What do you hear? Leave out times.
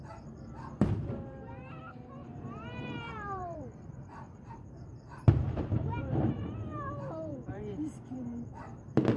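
Fireworks going off at a distance.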